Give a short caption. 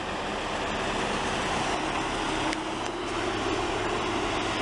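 Diesel engines of a snowblower and a dump truck working together, the blower loading snow into the truck.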